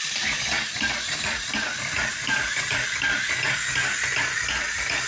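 Battery-powered Alpha 2060 toy robot dog walking: its tiny electric motor whirs steadily while the mechanism clicks in an even rhythm, about three clicks a second.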